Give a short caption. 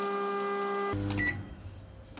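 Microwave oven running while heating a mug of milk.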